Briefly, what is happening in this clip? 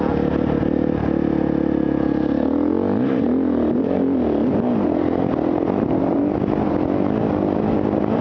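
Enduro motorcycle engine running hard off-road, its pitch rising and falling as the throttle is worked.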